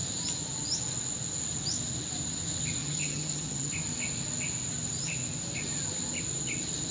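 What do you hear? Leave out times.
Insects droning steadily at one high pitch, with short bird chirps and whistles scattered through and a low steady hum underneath.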